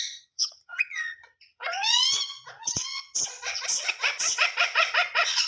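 Indian ringneck parrot (rose-ringed parakeet) calling and chattering in quick, high-pitched sweeping notes. A few short calls in the first two seconds, then a dense, rapid run of chatter from about three and a half seconds on.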